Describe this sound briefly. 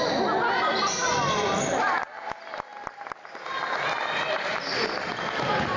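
A basketball game in a school gym: the ball bouncing on the hardwood floor amid players' and spectators' calls, echoing in the large hall.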